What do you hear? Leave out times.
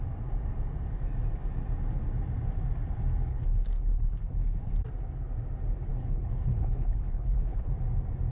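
Steady low rumble of engine and road noise inside a moving car.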